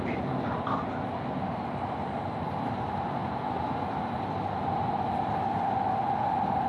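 Doha Metro train car heard from inside while running: steady rumble and rolling noise with a steady whine that grows louder about four and a half seconds in.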